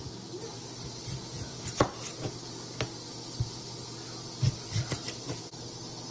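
Chef's knife cutting and trimming a yellow onion on a plastic cutting board, with a scattering of irregular sharp knocks as the blade meets the board.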